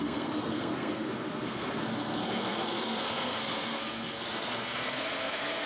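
Ikarus-260 bus's diesel engine pulling away from a stop, its low drone loudest at first and slowly fading as the bus drives off.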